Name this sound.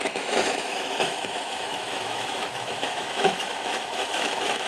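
radio static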